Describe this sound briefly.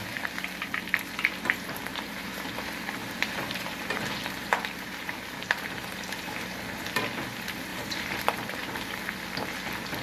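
Batter-coated chicken pieces deep-frying in hot oil: a steady bubbling sizzle with frequent sharp crackles and pops. A steady low hum runs underneath.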